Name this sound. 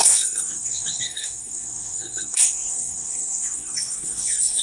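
insects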